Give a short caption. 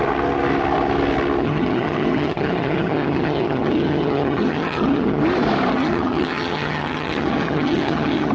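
Trophy Truck race engines revving hard, their pitch climbing and dropping again and again as the trucks accelerate and run past.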